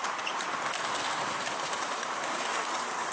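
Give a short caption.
Open-air city street ambience on a paved square: a steady wash of traffic and wind noise.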